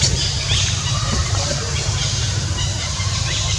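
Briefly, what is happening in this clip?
Outdoor ambience: a steady low rumble under scattered short, high chirps.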